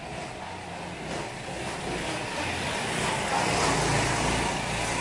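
A motor vehicle passing close by on the street, its engine rumble and tyre noise swelling to a peak about four seconds in and then easing off.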